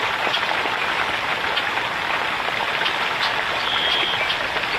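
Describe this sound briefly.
Small birds singing and calling over a steady crackling hiss.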